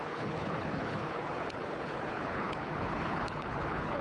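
Steady city street ambience: a continuous hum of road traffic, with a few faint ticks.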